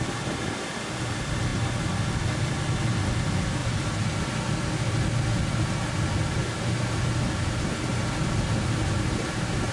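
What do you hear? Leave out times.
Outdoor air-conditioner condensing units running.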